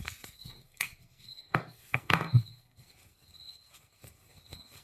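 Handling noise as a jaw harp is taken out of its small case and wrapping: a series of sharp clicks and knocks with some rustling, loudest about two seconds in.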